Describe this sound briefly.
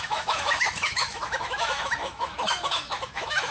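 Several chickens clucking, a dense run of short calls one after another.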